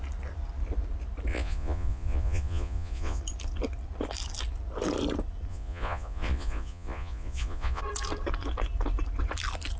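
A person biting into and chewing a crusty bun sandwich with lettuce: crisp crunches and many small wet clicks of chewing, with a bigger bite about halfway through and another near the end.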